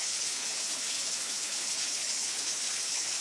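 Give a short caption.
Waterfall pouring over a rock ledge into a pool: a steady, loud rush of falling water with a bright hiss and no let-up.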